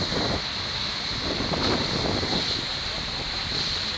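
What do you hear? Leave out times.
Fire hose spraying water at full pressure: a loud, steady rushing hiss, with a few short thumps and splashes.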